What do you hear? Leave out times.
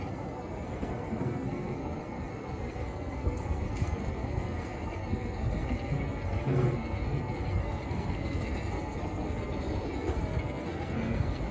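Diesel-hauled train running with a steady rumble.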